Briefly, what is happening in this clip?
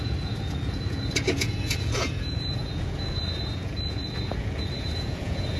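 Steady road-traffic rumble.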